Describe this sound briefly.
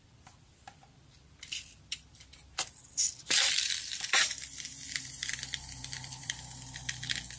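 Foam being squeezed out of the neck of a latex balloon: a hissing, sputtering stream with many crackling pops.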